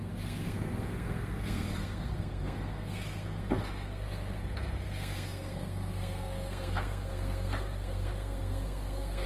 Sec., Zhongyang N. Rd., Beitou Dist., Taipei City - Road Construction
Beitou District, Taipei City, Taiwan, 12 November, 13:37